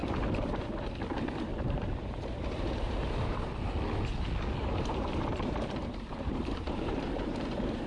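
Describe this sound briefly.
Mountain bike riding over a rough dirt trail: wind buffets the camera microphone, the tyres rumble steadily, and short knocks and rattles come through now and then.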